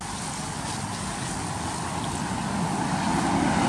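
Steady outdoor background noise: a low rumble with a fainter hiss above it and no distinct events, growing slightly louder.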